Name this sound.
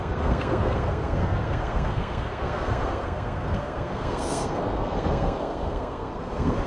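wind and waves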